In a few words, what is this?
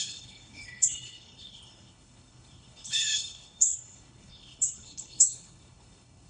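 songbird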